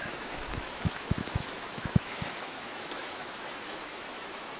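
Steady rain falling on a concrete driveway, an even hiss, with a few soft low thumps in the first couple of seconds.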